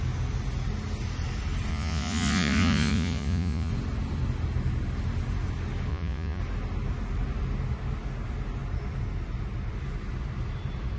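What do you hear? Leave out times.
Steady low engine and tyre noise heard from inside the cabin of a Maruti Suzuki Wagon R running on CNG at road speed.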